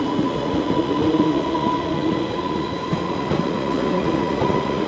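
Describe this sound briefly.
Class 484 electric train running, with a whine whose pitch glides, a steady high tone and occasional clicks.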